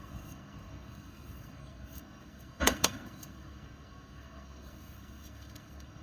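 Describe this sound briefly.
Steady low background rumble.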